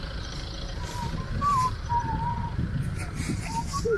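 A person whistling a wandering tune in clear single notes, over a low steady rumble of outdoor noise.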